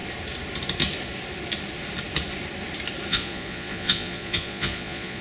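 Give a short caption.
Fillet knife working a bluegill fillet away from the rib cage on newspaper: scattered small clicks and ticks as the blade crosses the fine rib bones.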